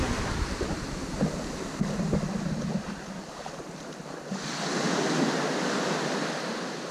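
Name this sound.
ocean waves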